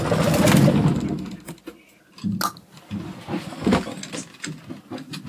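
Handling noise from a handheld camera being moved around: rubbing and rustling at first, then a sharp click about two and a half seconds in and scattered small clicks.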